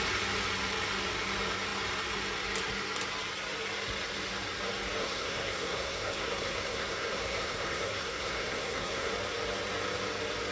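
Personal blender running steadily, its motor under load blending a thick smoothie of bananas, avocado and yogurt.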